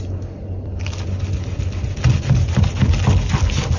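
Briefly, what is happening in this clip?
Crinkling and rustling as a filled rice-paper and tortilla wrap is assembled and rolled by hand, with a few sharper handling and knife-cutting sounds. The sound changes abruptly several times.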